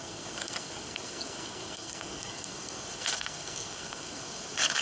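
Camera handling noise: sharp clicks and rustles, a short cluster about three seconds in and more near the end, over a faint steady background hiss.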